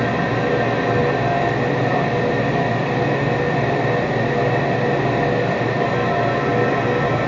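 Steady mechanical hum and hiss with a few faint, unwavering tones and no sudden sounds.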